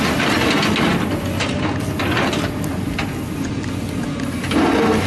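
Small electric motor of a cardboard model tractor running with a steady hum, with irregular clicks and knocks from its mechanism and a louder rattle about four and a half seconds in.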